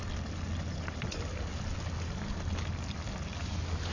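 Riverside background noise: a steady low hum under a faint wash, with one light click about a second in, a spoon against a steel bowl.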